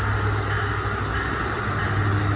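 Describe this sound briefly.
A train approaching the platform.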